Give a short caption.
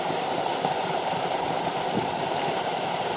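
Small waterfall pouring over a rock ledge into a river pool: a steady rush of falling, splashing water.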